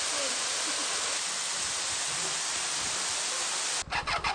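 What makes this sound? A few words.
waterfall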